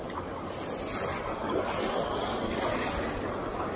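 Ocean surf and sea water sloshing close to the microphone just above the waves, coming in several surging hisses.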